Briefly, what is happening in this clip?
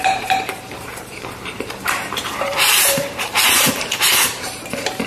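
Wooden chopsticks clicking and scraping against a stainless steel bowl as rice is shovelled into the mouth, in quick irregular runs, with some chewing.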